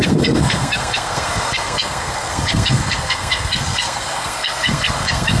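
Black-necked stilt giving its sharp, yapping scolding calls, short notes in quick runs of several at a time with brief pauses, an alarm at an intruder. A low rumble of wind on the microphone runs underneath, strongest near the start.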